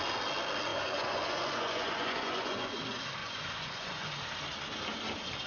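00 gauge model tank locomotive running along the layout with its coaches: a steady whirr of the small electric motor and the wheels on the rails, easing off a little as it goes and cutting off suddenly near the end. The track is dirty, which makes the loco stutter.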